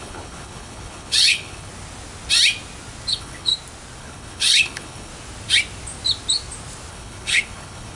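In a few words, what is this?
northern cardinal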